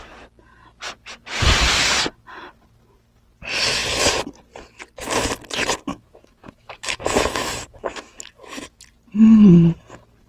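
A person slurping Indomie instant noodles off a fork: about five airy slurps, roughly two seconds apart, with wet chewing between them. A short hummed voice sound comes near the end.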